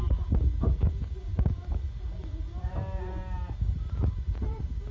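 A Garut sheep bleats once, for just under a second, about three seconds in, over repeated dull thumps and knocks.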